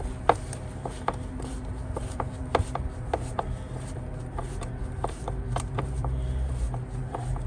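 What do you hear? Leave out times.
Hand screwdriver driving Phillips screws into a plastic air filter housing lid: irregular small clicks and scrapes of the tool and screws against the plastic, over a steady low hum.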